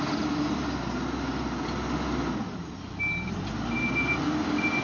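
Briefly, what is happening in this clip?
Hidromek 102S Supra backhoe loader's diesel engine revving up and down again and again as the machine works the dirt pile.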